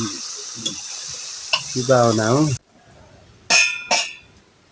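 Goat meat sizzling in a pot as a ladle stirs it, with small scraping clicks and a brief voice about two seconds in. The sizzle cuts off abruptly, and then come two sharp metal clinks, a spoon against brass plates, the first one loud.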